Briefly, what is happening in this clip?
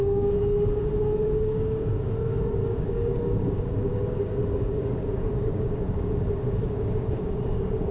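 JR Hokkaido 733 series electric train running, heard from inside the car: a steady rumble of wheels on rail.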